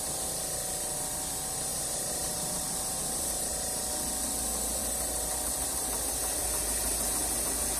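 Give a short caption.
Single-speed belt grinder running steadily, its motor humming and the abrasive belt hissing over a waterfall platen.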